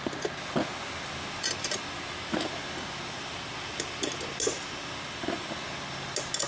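Light clicks and taps of small metal screws and the polycarbonate front lens panel being handled and seated on an aluminium floodlight housing. There is a sharper knock about half a second in, another about halfway through, and a quick run of clicks near the end.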